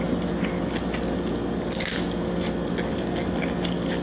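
A person chewing food close to the microphone: soft, wet mouth clicks and a few small crunches, the sharpest about two seconds in.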